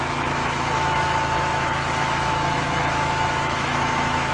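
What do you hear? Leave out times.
A small engine or motor running steadily at an even pitch, with no change in speed.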